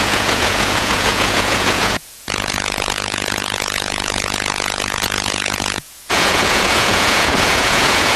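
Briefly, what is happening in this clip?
FM tuner output while stepping up the band through weak, distant stations.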